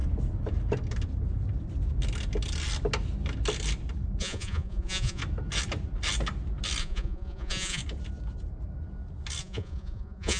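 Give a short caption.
Ratchet wrench clicking in short strokes as nuts are tightened, with brief pauses between strokes, over a steady low rumble.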